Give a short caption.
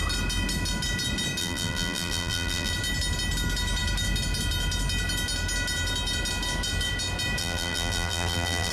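Griswold mechanical crossing bells ringing in rapid, even strokes, over the low rumble of a freight train.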